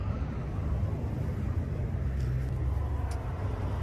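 Steady low rumble of an idling vehicle engine, with two short sharp clicks a little after the middle.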